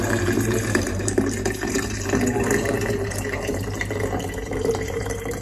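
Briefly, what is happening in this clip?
Iced tea poured from an upturned glass bottle into a glass carafe full of fruit: a continuous rush of liquid whose pitch climbs slowly as the carafe fills.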